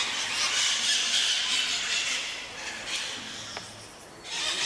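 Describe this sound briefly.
Many birds screeching together inside a cave.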